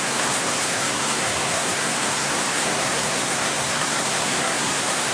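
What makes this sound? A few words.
creek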